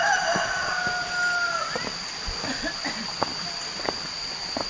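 A rooster crowing once, one long drawn-out call of nearly two seconds that flicks up at the end. A steady high-pitched whine runs underneath, and scattered light clicks follow.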